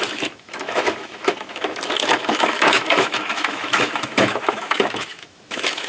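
Clear plastic bag crinkling and crackling as it is pulled off a model train car, a dense run of short irregular crackles that thins out near the end.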